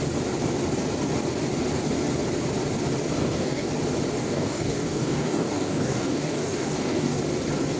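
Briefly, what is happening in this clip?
Buckwheat hulling and separating machinery running steadily: a dense, unbroken mechanical noise with a thin high whine on top.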